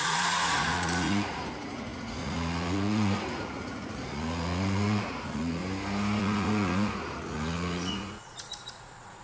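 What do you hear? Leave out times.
Leaf blower running with a rush of air, its small engine revving up and down again and again.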